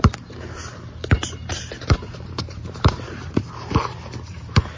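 Basketball dribbled on a concrete court: seven sharp bounces, roughly one a second and unevenly spaced.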